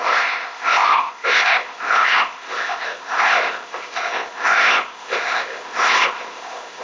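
A hand file drawn over a chainsaw chain's cutters: about ten even file strokes, roughly one every two-thirds of a second, with a short pause near the end. The worn chain is being sharpened by hand.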